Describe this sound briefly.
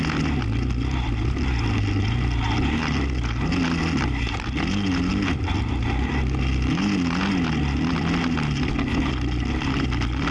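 ATV engine running close up while riding, its pitch rising and falling as the throttle opens and closes.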